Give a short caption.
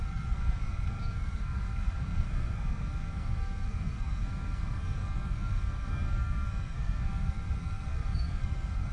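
Steady drone of an aircraft in flight: a constant low rumble with several faint, unchanging whine tones over it.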